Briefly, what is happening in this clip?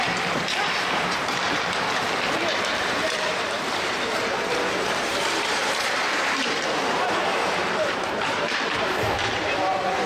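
Ice hockey game sounds at rink level: skates scraping the ice, sticks and puck clicking, and players and the bench calling out without clear words.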